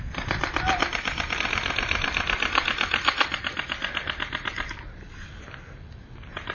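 Small single-cylinder dirt bike engine running with a rapid, even ticking beat, louder for a few seconds and then fading away about four and a half seconds in.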